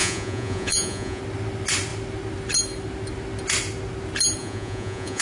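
Solid brass Zippo lighter's lid flipped open and snapped shut again and again: seven sharp metallic clicks about a second apart, some with a brief ring. This is the lighter's open-and-close sound, called quite a nice sound.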